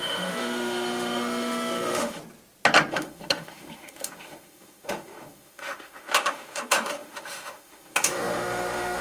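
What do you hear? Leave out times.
Espresso preparation clatter: metal portafilter and tamper clicking and knocking.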